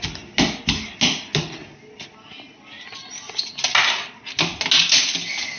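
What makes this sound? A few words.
footsteps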